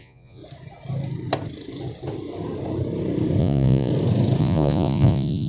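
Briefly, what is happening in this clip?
A motor vehicle passing on the street.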